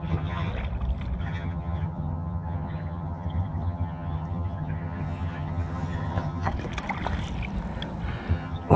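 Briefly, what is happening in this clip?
Small splashes and water swirling from a hooked asp fighting at the surface.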